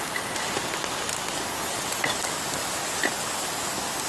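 Wood campfire crackling: a handful of sharp pops and snaps at irregular intervals, the loudest a little past two seconds in.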